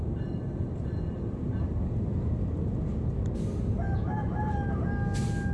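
Diesel-electric locomotive rumbling steadily as it creeps along the track toward the listener. A rooster crows for about two seconds starting about three and a half seconds in, and there is a short hiss near the end.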